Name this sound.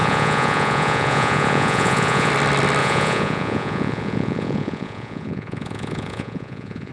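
tractor engine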